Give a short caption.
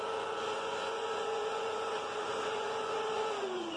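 Hoover Agility Cyclonic bagless upright vacuum cleaner running with a steady whine.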